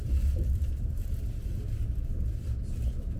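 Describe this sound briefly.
Running noise of an Alfa Pendular electric tilting train heard from inside the carriage.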